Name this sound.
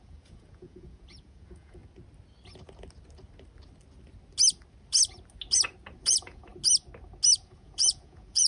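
parrot chick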